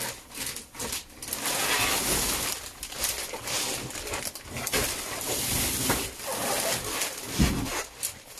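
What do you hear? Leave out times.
Thin clear plastic wrapping rustling and crinkling as a rolled, vacuum-packed mattress is unrolled and spread over a slatted bed frame.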